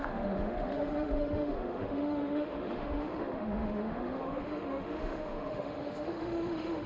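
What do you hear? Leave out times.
Electric motor and gear whine of an Axial SCX10 II RC crawler with a 540 35T brushed motor, rising and falling in pitch as the throttle changes.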